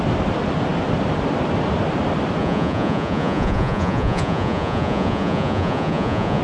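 Steady rush of flowing water, even and unbroken, with one faint click about four seconds in.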